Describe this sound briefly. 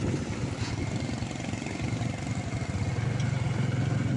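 Small motorcycle engine running steadily while riding.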